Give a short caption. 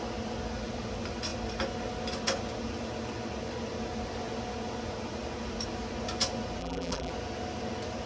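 Steady machine hum with a few fixed pitches.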